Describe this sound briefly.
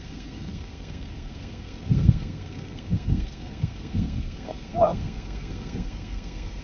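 Car cabin noise while driving on a wet highway: a steady low rumble of engine and tyres on the wet road.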